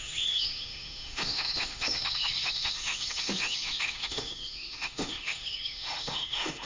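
Birds chirping and tweeting in a garden ambience, many short quick calls, with a scatter of short sharp clicks from about one and a half seconds in.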